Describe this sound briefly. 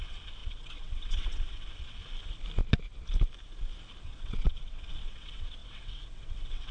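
Mountain bike rolling fast over a dirt singletrack: a rough low rumble from tyres and frame with wind on the microphone, and a few sharp knocks as the bike jolts over bumps.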